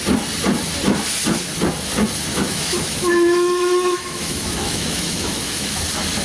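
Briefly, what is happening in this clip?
Steam locomotive pulling away with a train: a steady hiss of steam.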